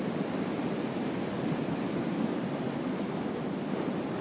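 Steady rush of sea surf washing against a rocky shore, mixed with wind noise on the microphone, cutting off abruptly near the end.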